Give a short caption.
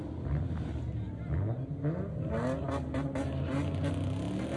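A car engine revving hard.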